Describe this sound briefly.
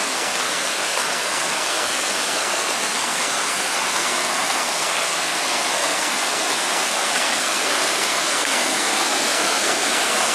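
Steady rush of stream water flowing over rocks, growing gradually louder.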